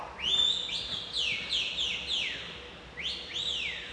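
A spectator whistling: a string of sharp, high whistles, each sliding down in pitch, coming in a quick run and then two more after a short pause.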